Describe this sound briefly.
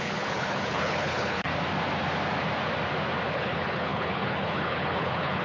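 Heavy rain pouring onto a flooded, puddled pavement: a loud, steady rushing hiss of drops splashing into standing water.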